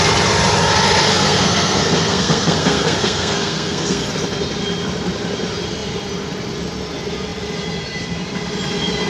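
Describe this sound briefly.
Freight locomotive horn sounding for the grade crossing.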